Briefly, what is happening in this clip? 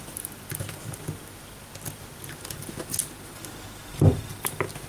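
Small tools and fingertips handling the internals of an opened smartphone: faint rustling and scraping broken by a few sharp little clicks and taps.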